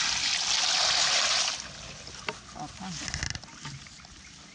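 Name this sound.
water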